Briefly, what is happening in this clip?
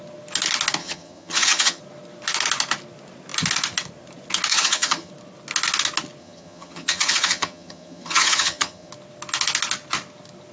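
Drum magazine of an American 180 being wound by hand.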